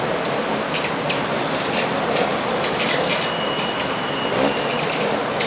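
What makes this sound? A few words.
hummingbird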